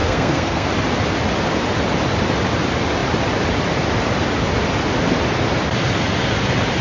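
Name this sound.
stream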